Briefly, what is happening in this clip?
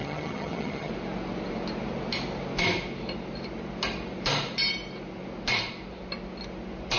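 Hammer blows on metal.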